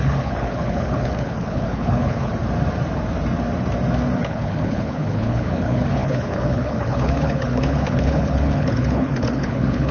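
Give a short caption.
UAZ-469 off-roader's engine revving up and falling back as its tyres spin in deep mud.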